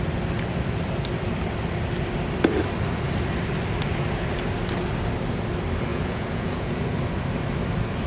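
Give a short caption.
A calico cat chewing and licking grilled chicken breast at a metal dish, with small wet mouth clicks over a steady background noise.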